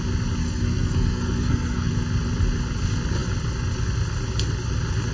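Steady hiss with a low hum underneath, like radio static, and a faint click about four and a half seconds in.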